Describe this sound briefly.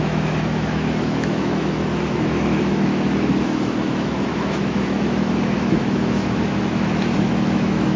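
Steady low machine hum with a few faint knocks.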